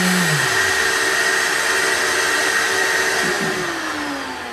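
Hyper Tough 2.5-amp 5-inch random orbital sander running with a steady electric-motor whir, its pitch dropping about half a second in; near the end it is switched off and the whine falls as the motor winds down. The owner finds this sander spins very slowly.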